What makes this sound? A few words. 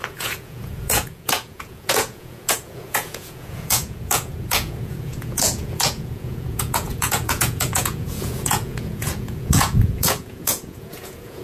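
slime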